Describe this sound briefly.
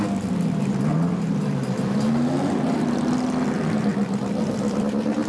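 Drag-race car's engine being blipped.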